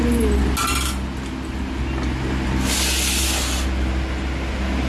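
A hand eating from a steel plate, with one light metallic clink about a second in. A short loud hiss follows about three seconds in, over a steady low hum.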